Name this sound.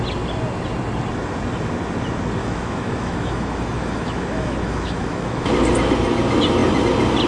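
bird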